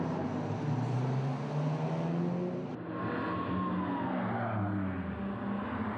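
Subaru Impreza race car's flat-four engine revving as it pulls away down the pit lane, then, about two and a half seconds in, several race car engines revving through a corner, one dropping in pitch as it passes.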